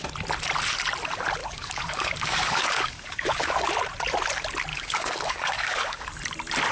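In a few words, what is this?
water splashing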